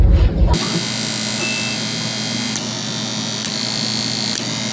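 A low rumbling noise gives way, about half a second in, to a steady electrical buzzing hum with hiss. Three sharp clicks come just under a second apart in the second half.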